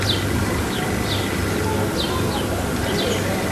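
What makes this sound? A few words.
bird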